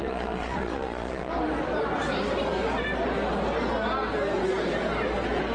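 Indistinct chatter of many voices at once from spectators and corner people in a large hall, at a steady level with no single voice standing out, over a steady low hum.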